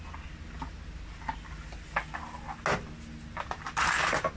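Handling of a small clear plastic container and Lego pieces on a table: a few light clicks, then a sharp plastic clack about three seconds in. A brief paper rustle follows near the end as a Lego instruction booklet is picked up.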